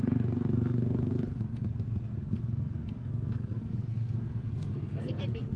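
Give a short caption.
Steady low rumble of road traffic.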